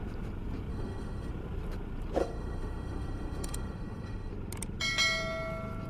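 SYM Cruisym 250 scooter running along a rough dirt track: a steady engine drone mixed with tyre noise and scattered small knocks. About four and a half seconds in, a click is followed by a ringing, bell-like chime from the subscribe-button overlay that lasts about a second and a half.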